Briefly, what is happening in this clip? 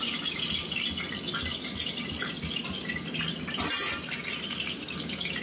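Seafood frying lightly in hot oil in a kadai.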